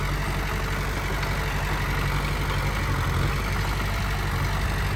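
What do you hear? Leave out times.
Heavy diesel engine of earthmoving machinery running steadily, with a low, even hum.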